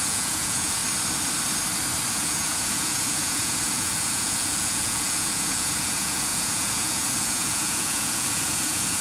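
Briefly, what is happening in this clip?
Miniature live-steam locomotive's whistle.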